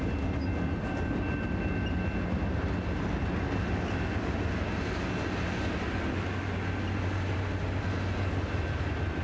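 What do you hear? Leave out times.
Freight train passing close.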